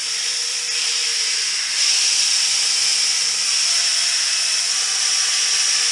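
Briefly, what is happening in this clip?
Cordless drill running steadily to spin a rusty drive shaft while sandpaper is held against it to clean off the rust.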